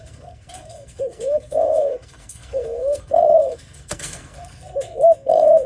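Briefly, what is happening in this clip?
Young spotted dove cooing.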